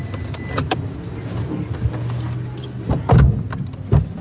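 Small clicks and rattles inside a car cabin, then a heavy thump about three seconds in and a lighter thump just before the end.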